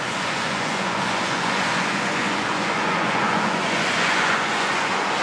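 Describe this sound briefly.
C-17 Globemaster III's four turbofan jet engines running as it taxis: a steady whine with several high tones.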